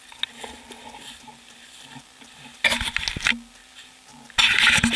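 Dry leaf litter crunching and crackling underfoot in two bursts of quick movement, the first ending in one sharp loud click about three and a half seconds in.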